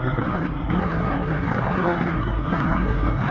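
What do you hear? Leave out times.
Yamaha dirt bike engine working up a steep trail climb, its revs rising and falling over and over, with rattling and wind noise on the bike-mounted camera.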